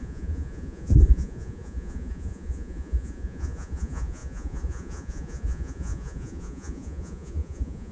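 A baby rabbit chewing diced carrot and lettuce: a quick run of faint, crisp crunches, with one short low thump about a second in.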